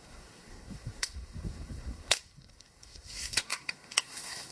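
Two sharp shots about a second apart, fired at clay discs, the second one the louder. A low rumble sits under the first half, and lighter clicks and rustles follow.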